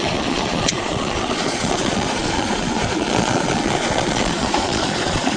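Steady rush of fast-moving river water pouring through a spillway, with a single sharp click about a second in.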